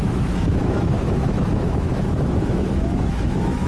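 Wind buffeting the microphone in a moving open-top car, over a steady low rumble of engine and road noise.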